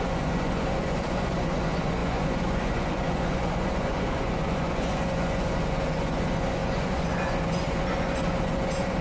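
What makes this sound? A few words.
machinery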